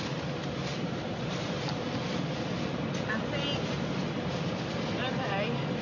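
Steady low rumbling hiss of a car cabin with the air conditioning running, with faint murmuring about halfway through and again near the end.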